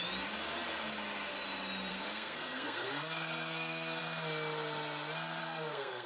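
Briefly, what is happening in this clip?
Electric motor of a clutch test rig whining as a 3D-printed ABS clutch with a plywood friction plate is engaged and released, the pitch rising and falling again and again.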